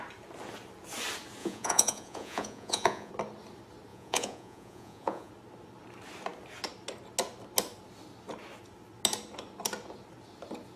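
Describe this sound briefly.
Irregular metallic clinks and knocks of wrenches and small brass fuel fittings being handled and turned, as a brass hose barb and fuel fitting are tightened together on the generator's fuel tank.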